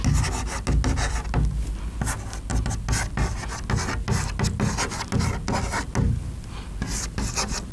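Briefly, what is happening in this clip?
Chalk writing on a chalkboard: a quick, uneven run of taps and scratchy strokes as words are written.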